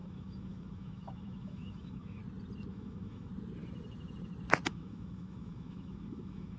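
Two sharp knocks close together about four and a half seconds in, a bamboo pole knocking against the small wooden boat, over a low steady background with faint high chirping trills.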